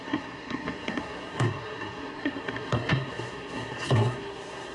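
Clear plastic filter housing bowl being fitted and screwed onto its cartridge-filter head: a series of sharp plastic knocks and clicks, the loudest about one and a half seconds in, two close together near three seconds, and one about four seconds in, over a steady low hum.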